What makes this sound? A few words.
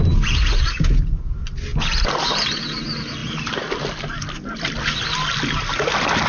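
fish splashing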